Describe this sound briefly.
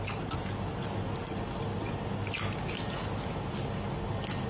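Close-up eating sounds of raw soy-marinated shrimp: wet sucking, smacking and chewing, with irregular sharp clicks and the crackle of shell being peeled, over a faint steady low hum.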